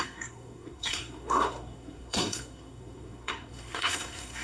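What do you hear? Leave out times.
Drinking from a stainless steel water bottle: a few swallows among knocks and clinks of the metal bottle and its screw cap.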